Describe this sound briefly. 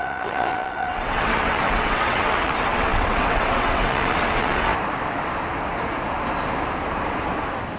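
Tokyo Sakura Tram (Toden Arakawa Line) streetcar running on its rails: a steady rumble with clicks over the rail joints and a steady whine.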